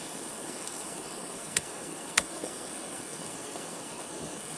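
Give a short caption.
Waterfall rushing steadily.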